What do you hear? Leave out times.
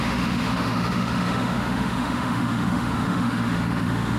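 JCB backhoe loader's diesel engine running steadily under load as the machine pushes soil with its front bucket, growing gradually fainter as it moves off.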